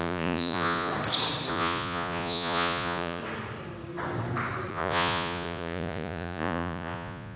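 Table tennis rally in a doubles game: the ball clicks off paddles and the table in a quick, irregular run of hits. Two short high squeaks come about a half and two and a half seconds in.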